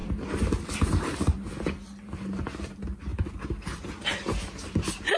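Small Pomeranian–Chihuahua mix dog rolling and rubbing itself on bedsheets and a towel after a bath: irregular fabric rustling and soft knocks, with light panting. A short, sharper sound comes near the end.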